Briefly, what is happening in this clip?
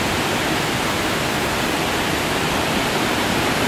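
Steady heavy rush of hurricane rain and wind.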